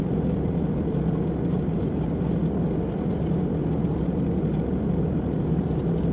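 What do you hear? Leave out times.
Steady, low-pitched cabin noise of an airliner in flight: engine and airflow noise heard from inside the cabin at a window seat over the wing.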